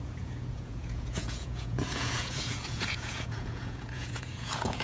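Topps trading cards rustling and sliding against each other as a stack is thumbed through by hand, faint, with a few light clicks and a louder flurry of rustles near the end.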